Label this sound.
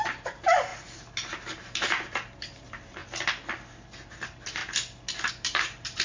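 dog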